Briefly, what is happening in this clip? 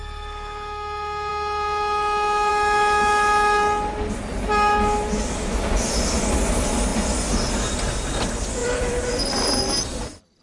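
A locomotive horn sounds one long blast.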